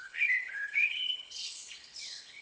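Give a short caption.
A songbird singing in bouts of quick, varied high notes.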